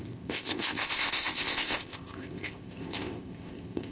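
Homemade plastic-egg shaker with beads inside, shaken hard for about a second and a half, the beads rattling quickly against the plastic shell. The shaking is a test of how this mix of fillings sounds.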